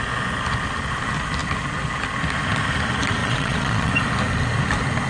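Model diesel locomotive running slowly along the layout's track with a parcels van, a steady motor hum with scattered light clicks from the wheels on the rails.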